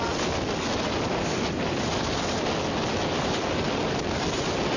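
Strong wind buffeting the microphone, a steady loud rushing.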